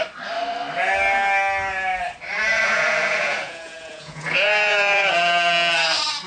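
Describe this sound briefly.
Repeated bleating.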